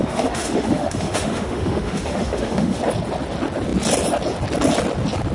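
Passenger train running across a steel truss rail bridge: a steady rumble of wheels on rails, with wind buffeting the microphone at the open door and a few short, sharp clanks.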